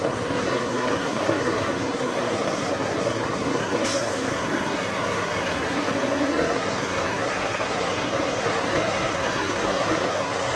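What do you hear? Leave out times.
Peterbilt 389 semi truck's diesel engine idling steadily, heard up close.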